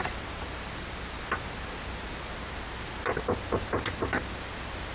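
Light plastic clicks and knocks from a LEGO plane model being handled: two single clicks, then a quick run of about eight clicks over roughly a second past the middle.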